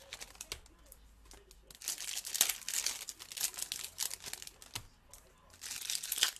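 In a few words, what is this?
card pack wrapper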